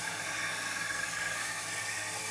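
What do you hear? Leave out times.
Bench grinder running with a steady motor hum while a welded steel part is held to the wheel, the grinding noise carrying on in long spells with a few short breaks where the work is lifted off. The weld is being ground down and cleaned up.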